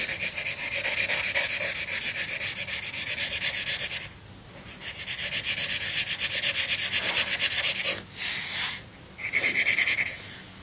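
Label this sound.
rubbing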